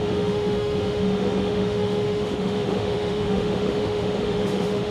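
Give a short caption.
A few light knocks of wood being handled.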